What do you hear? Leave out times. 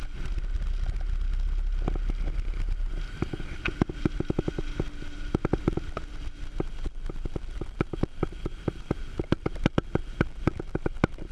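A bicycle rolling along a paved road, its frame and fittings rattling and clicking over the road surface, under a low rumble of wind buffeting the microphone.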